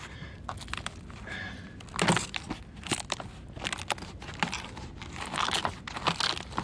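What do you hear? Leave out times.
Rubber door-sill weatherstripping on a 1995 GMC Suburban being peeled up by hand from the door opening: irregular rustling and scraping with sharp clicks and pops.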